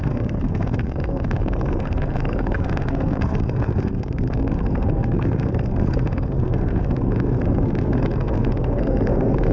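Bicycle tyres rolling over a gravel track, a steady crunching rattle over heavy rumble from wind and vibration on the microphone.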